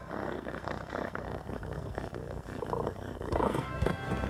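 Domestic cat purring close to the microphone, a steady fast rumbling pulse, while it takes treats from a hand.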